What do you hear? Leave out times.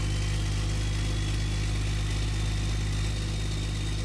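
1993 Dodge W250's 12-valve 5.9 Cummins turbo-diesel inline-six idling steadily.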